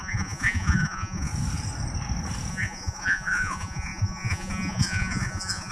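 Scattered short bird calls, a few sliding down in pitch, over a steady low rumble and a thin high-pitched whine.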